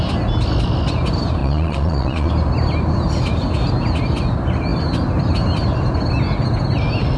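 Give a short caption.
Swans preening, their bills making frequent small clicks as they work through their feathers, over a steady low rumble, with other birds calling briefly now and then throughout.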